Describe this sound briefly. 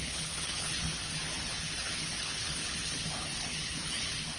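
Burger patties sizzling on a hot steel griddle plate: a steady frying hiss, with a few light clicks and taps.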